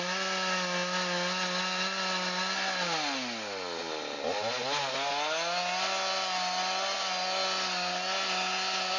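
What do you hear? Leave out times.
Two-stroke chainsaw cutting through a dead, dry candeia trunk at high revs.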